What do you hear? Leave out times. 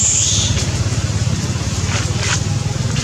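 A steady low motor hum, like an engine running, with scattered small clicks.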